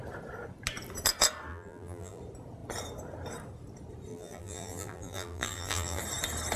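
A brass finial being screwed onto an iron bedpost. There are a few sharp metal clinks about a second in, then small scraping and clinking of metal on metal as it is turned down.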